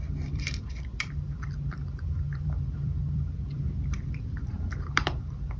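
A cat eating from a bowl, with soft irregular chewing and crunching clicks and one sharper click about four and a half seconds in, over a steady low hum.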